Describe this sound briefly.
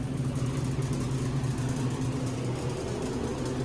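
Steady hum and rush of a walk-in beer cooler's refrigeration fans and compressor.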